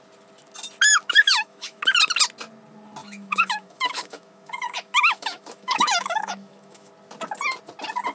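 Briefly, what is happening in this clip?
A baby's high squealing vocalisations.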